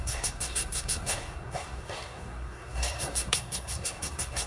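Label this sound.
wire brush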